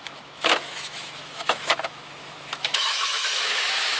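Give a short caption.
Hyundai Elantra 2.0-litre multi-port-injected four-cylinder engine being started: a few sharp knocks.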